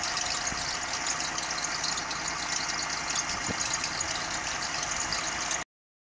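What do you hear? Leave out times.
A double-decker bus's rear-mounted diesel engine idling steadily.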